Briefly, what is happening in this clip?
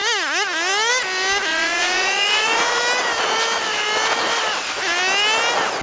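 Motorcycle engine idling with a steady low pulse.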